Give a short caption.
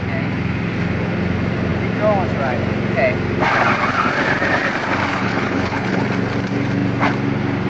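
Small engine of a children's youth four-wheeler (ATV) idling steadily.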